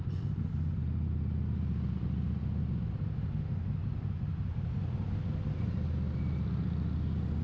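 Harley-Davidson Street 500's 500 cc V-twin, fitted with an aftermarket Vance & Hines exhaust, running at low, steady revs while riding slowly in traffic.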